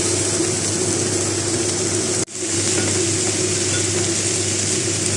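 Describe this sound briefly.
Chicken sizzling on foil on an electric grill, over a steady hum.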